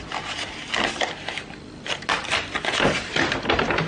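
Hands rummaging in a brown paper bag: paper rustling and crinkling as small items are moved about, with a run of short taps and clicks that gets busier about halfway through.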